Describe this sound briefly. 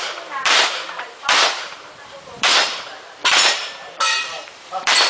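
Handgun fire during a practical shooting stage: about a dozen sharp shots, mostly in quick pairs.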